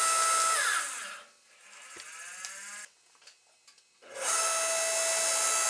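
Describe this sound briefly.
Log splitter running with a steady whine while its wedge forces through wooden boards and old shoes, the wood cracking and splintering.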